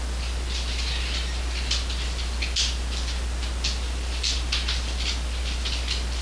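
Small fishing boat under way: a steady low rumble with irregular light clicks and ticks, the sharpest about two and a half seconds in.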